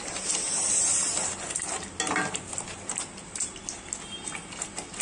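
A spatula stirs thick ripe red chilli pickle paste in a kadai for the first two seconds or so, then the paste splutters with scattered sharp pops as it cooks down. This is the 'tuppiki tuppiki' spluttering that shows the oil has separated and the pickle is done.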